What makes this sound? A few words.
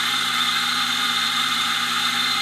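coffee grinder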